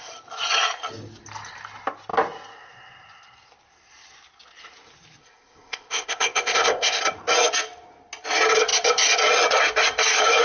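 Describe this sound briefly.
Stiff brush scrubbing the inside of a metal oil-tank filter bowl, a fast scratchy scraping of many quick strokes, in two long bouts with a short pause between.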